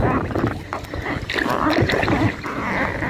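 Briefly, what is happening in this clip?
Gentle splashing and lapping of water around a kayak on a calm river, with a few small knocks and clicks.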